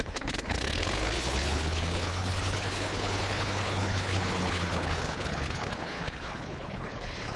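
1918 Gnome 160 hp nine-cylinder rotary aero engine hand-propped to life. A few firing pops, then it catches within the first second and rises in pitch to a loud, steady run. About five seconds in the pitch falls somewhat.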